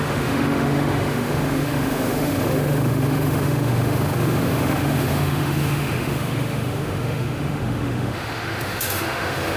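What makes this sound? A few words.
angle grinder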